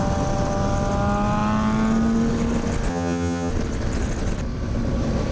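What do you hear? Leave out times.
Motorcycle engine accelerating at road speed.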